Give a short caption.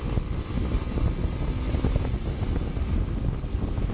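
Motorcycle engine pulling away and accelerating.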